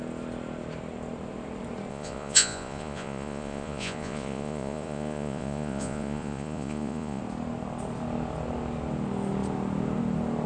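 Steady low hum of motor vehicle engines, growing louder toward the end, with one sharp click about two and a half seconds in.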